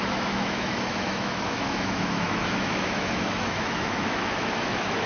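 Jet engines of a Boeing 737 airliner climbing out after takeoff: a steady rushing noise, with a faint low hum in the first half.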